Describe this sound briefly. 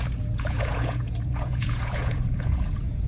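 Footsteps wading through shallow water and wet grass, a short splash with each step, over a low steady rumble.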